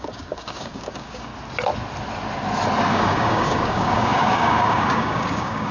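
A single sharp click about two seconds in as an ignition coil is worked into place on the S65 V8, then a rushing noise that swells for a few seconds and fades.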